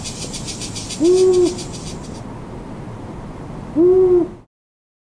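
An owl giving single short hoots, one about every three seconds, three in all, over a high, fast chirring of insects. The insects stop about two seconds in, and the sound cuts off abruptly just after the last hoot.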